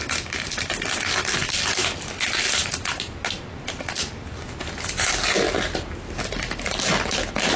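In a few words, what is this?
foil wrapper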